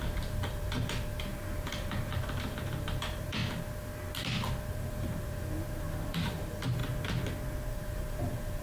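Computer keyboard typing: an irregular run of key clicks, with a few harder strokes in the middle.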